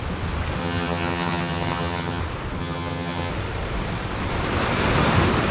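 Sea waves washing, an even rush of water noise that swells about a second in and again, more loudly, near the end.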